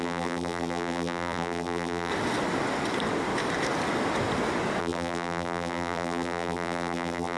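A swollen river in flood rushing steadily, a continuous noise of fast water that grows a little louder near the end.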